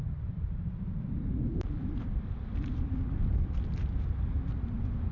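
Strong wind buffeting the microphone: a loud, steady low rumble that rises and falls unevenly.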